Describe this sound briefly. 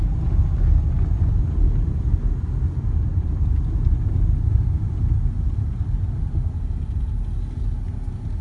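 Steady low engine and road rumble heard inside a slowly driving vehicle's cab.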